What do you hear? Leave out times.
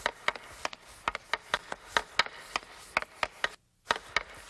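Hockey stick blade knocking a puck from side to side on ice during stickhandling.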